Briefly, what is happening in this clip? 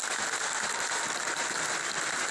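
Stadium crowd applauding: dense, steady clapping, with a few sharper claps from spectators close by.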